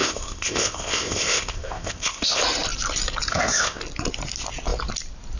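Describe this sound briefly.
Close-miked eating sounds: a person chewing and biting soft rumali roti dipped in chaap masala gravy, with a dense run of small mouth clicks and crunches.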